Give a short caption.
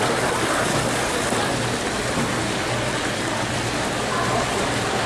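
Food sizzling steadily on a hot flat-top griddle, over a low steady hum.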